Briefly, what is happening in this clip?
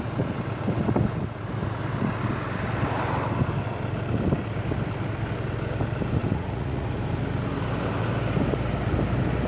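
Road noise from a moving motorcycle riding just ahead of an Isuzu NMR71 diesel dump truck: engines running steadily, with wind and tyre noise.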